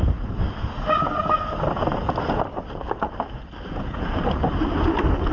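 Wind buffeting the microphone over the rumble and clatter of mountain bike tyres rolling fast across a wooden plank boardwalk, with a brief squeal about a second in.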